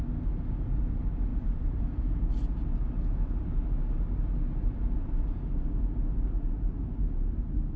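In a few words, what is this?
car interior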